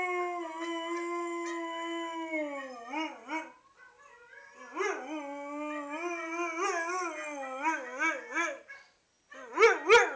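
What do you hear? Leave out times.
Siberian Husky howling: about five long, drawn-out howls with short pauses between them. The later howls waver quickly up and down in pitch.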